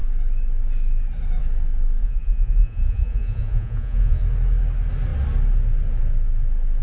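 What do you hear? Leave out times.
Double-decker bus driving, heard from the upper deck.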